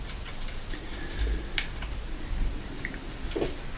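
Small paintbrush dabbing and stroking wood stain onto a miniature wooden staircase: faint, irregular ticks and soft scratches.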